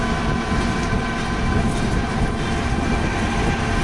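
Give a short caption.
Battery e-rickshaw on the move: a steady whine from its electric drive, several pitches held together and shifting slightly as the speed changes, over a rumble of tyres and passing traffic.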